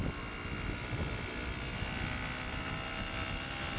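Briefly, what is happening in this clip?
1969 Solex 3800 moped's 49.9 cc two-stroke engine buzzing steadily at cruising speed.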